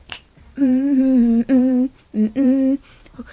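A single sharp click, then a woman's voice humming a slow tune in held notes, in several short phrases with brief gaps between them.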